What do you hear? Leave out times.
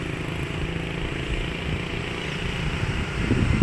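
City street traffic: motorcycles and cars passing.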